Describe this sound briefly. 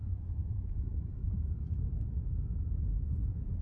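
Moving car's road and engine noise: a steady low rumble.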